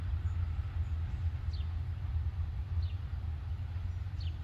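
A low, steady rumble, with a small bird giving three short, falling chirps, each more than a second apart.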